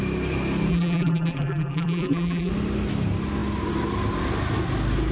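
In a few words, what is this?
vehicle engine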